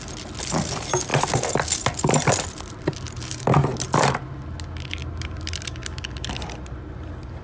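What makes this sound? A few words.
jewelry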